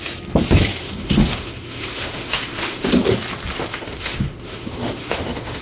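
Plastic packaging crinkling and rustling in irregular bursts as a small wrapped part is unwrapped by hand.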